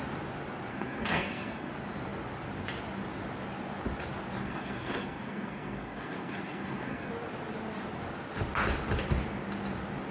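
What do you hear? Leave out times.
Kitchen knife cutting through toasted sandwiches on a wooden chopping board: scattered knocks of the blade striking the board and crunching of toast.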